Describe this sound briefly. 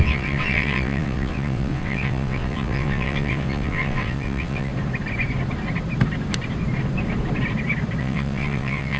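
A flock of common redshanks calling.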